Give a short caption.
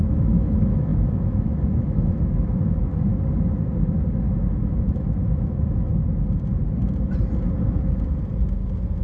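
Airbus A319 landing rollout heard inside the cabin: a loud, steady rumble of engines and wheels on the runway as the jet slows with its ground spoilers up.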